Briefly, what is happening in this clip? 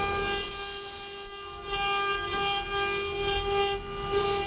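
Multi-head CNC wood router working: its spindles run with a steady high-pitched whine made of several stacked tones, over the hiss of the cutters carving wood. The sound dips briefly a few times.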